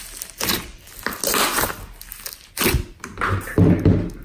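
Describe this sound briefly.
Hands kneading and squeezing glossy slime mixed with foam beads and sprinkles: sticky squelches with a stream of irregular little pops and crackles, and a few heavier wet thumps.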